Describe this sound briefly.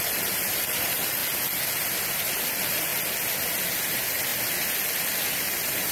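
Waterfall pouring onto rocks and into a pool, heard from close beside the falling water: a steady, even rush of splashing water.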